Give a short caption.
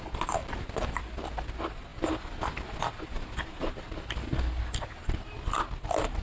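Close-miked chewing: a person biting and chewing a mouthful of food.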